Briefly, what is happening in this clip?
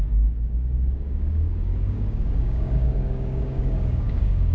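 Jeep Wrangler Rubicon running at crawling speed on an off-road trail, a steady low rumble.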